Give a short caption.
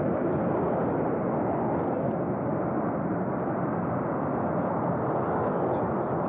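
Jet noise from a formation of Aermacchi MB-339 PAN jet trainers, each with a single Rolls-Royce Viper turbojet, passing overhead.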